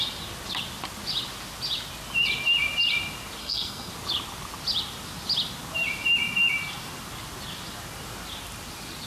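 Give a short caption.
Wild songbirds singing.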